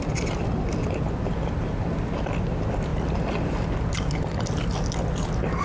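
A person chewing McDonald's french fries close to a clip-on microphone, with scattered small mouth clicks over a faint steady low hum.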